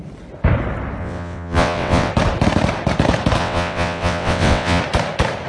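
Close small-arms gunfire: a loud bang less than a second in, then rapid, irregular shots several a second, the covering fire of fellow soldiers.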